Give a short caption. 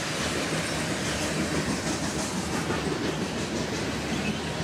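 Freight train of covered hopper cars rolling past close by, steel wheels clattering over the rails in a loud, steady rumble.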